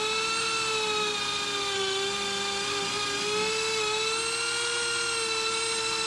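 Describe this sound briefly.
Dremel rotary tool on a flex shaft running at high speed, a steady whine.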